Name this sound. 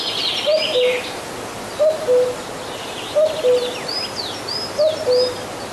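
bird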